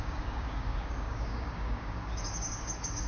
all the mornings of the ... - apr 24 2013 wed